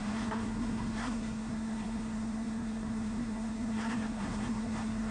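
Steady electrical hum: a constant tone with fainter overtones above it, with a few faint soft noises about half a second in, just over a second in, and around four seconds in.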